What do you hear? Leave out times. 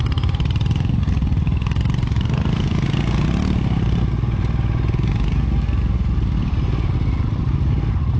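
Royal Enfield Scram 411's 411 cc single-cylinder engine running at low trail speed, a steady low rumble heard from on the bike.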